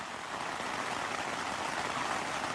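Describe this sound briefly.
Steady rain pattering on a cabin tent's fabric walls, an even hiss heard from inside the tent.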